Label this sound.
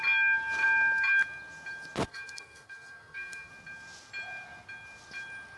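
level crossing bell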